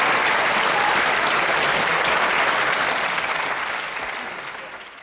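Live audience applauding, the applause fading out over the last two seconds to silence.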